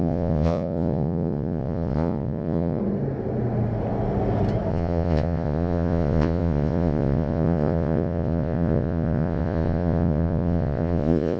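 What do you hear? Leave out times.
Engines running steadily, their pitch rising and falling now and then, with a few sharp clicks over them.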